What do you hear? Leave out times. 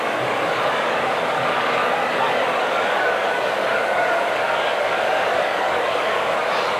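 Ballpark crowd noise.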